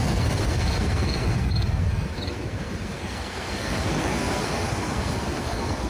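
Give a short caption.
Wind rumbling on the microphone over the steady wash of small waves on the shore.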